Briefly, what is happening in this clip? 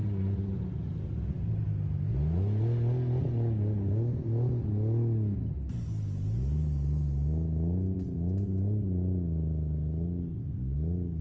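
Car engine being revved over and over, its pitch climbing and falling in a series of rises, over a steady low idle.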